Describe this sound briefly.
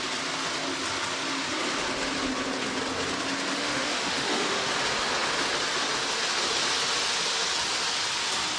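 Lionel O-gauge toy train running on track.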